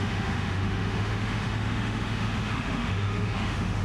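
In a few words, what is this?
bulldozer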